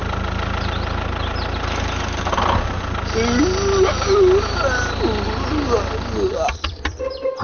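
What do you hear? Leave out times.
A steady low tractor-engine drone runs throughout.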